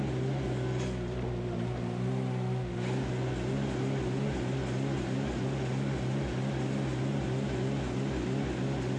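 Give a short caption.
Small air-cooled twin-cylinder engine of a ride-on cubicle bedding spreader running steadily while blowing sawdust bedding.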